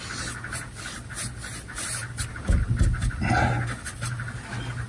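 Paintbrush scrubbing fairly dry oil paint onto a linen panel: faint, irregular scratchy strokes over a low steady hum. A soft thump comes about three seconds in.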